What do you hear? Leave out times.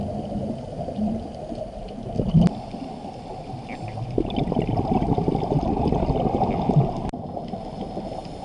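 Underwater sound through a camera housing: the gurgling rush of a scuba diver's exhaled regulator bubbles, swelling and fading in slow surges.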